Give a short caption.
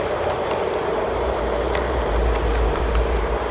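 Model railway flat wagons rolling past on the track: a steady whirr of small metal wheels with a constant hum and faint clicks now and then.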